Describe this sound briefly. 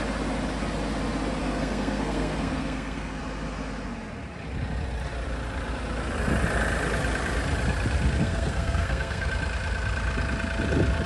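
Bobcat E50 mini excavator's 48 hp Tier 4 diesel engine running steadily at idle.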